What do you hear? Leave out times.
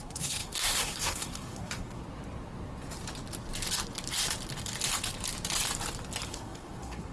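Foil trading-card pack wrappers being torn open and crinkled by hand, in about five short crackling bursts.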